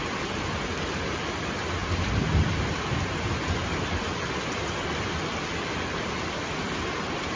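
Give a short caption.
Heavy tropical downpour: a steady, dense hiss of rain falling on leaves, roofing and the ground, with water streaming off the roof edge.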